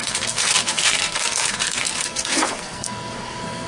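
A baseball card pack wrapper being torn open and crinkled by hand, a dense crackling for about two and a half seconds that then stops, leaving only a few faint ticks.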